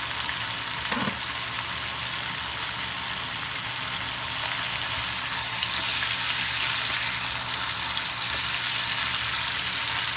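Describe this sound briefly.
Chicken pieces sizzling as they sauté in a nonstick pan, with a couple of faint spatula knocks as they are turned.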